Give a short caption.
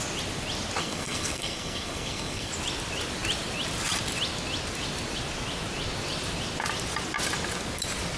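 Forest ambience.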